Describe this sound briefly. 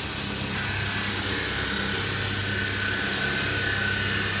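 Prototype CNC lathe running, its spindle turning a metal bar while the tool cuts it. A steady low hum pulses, and a high hiss and whine switch on and off several times as the cutting passes change.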